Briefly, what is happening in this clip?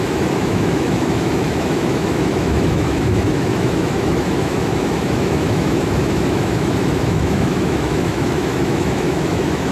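Heavy tropical rain pouring steadily on trees, roofs and the street, a dense unbroken hiss.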